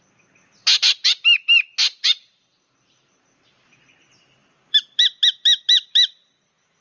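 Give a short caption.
Spangled drongo calling.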